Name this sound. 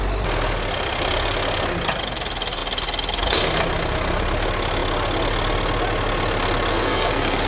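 skidder engine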